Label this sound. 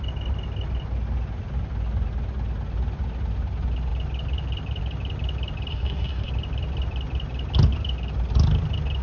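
truck engine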